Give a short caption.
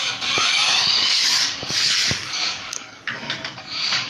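Remote-control toy car's small electric motor and gears whining as it drives, the pitch rising and falling in arches as it speeds up and slows, in several runs broken by short pauses.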